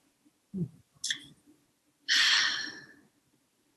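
A woman sighs: a breathy exhale lasting just under a second, about two and a half seconds in. It follows a short, low voice sound near the start of the pause.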